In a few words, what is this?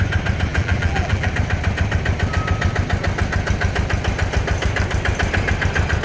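diesel engine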